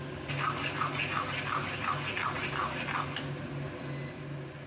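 Spatula stirring and scraping a thick grated bottle gourd and mawa mixture in a kadhai, in a run of strokes about three a second for a few seconds, over a steady low hum.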